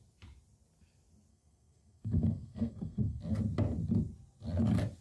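Washing machine drain parts being handled and checked for a blockage: a run of rough, irregular rubbing and scraping for about three seconds, then two sharp clicks near the end.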